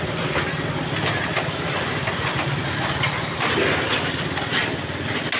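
Plastic side cover of a photocopier being pushed and seated into place: a scattering of light clicks and knocks, the sharpest about five seconds in, over a steady low engine-like rumble.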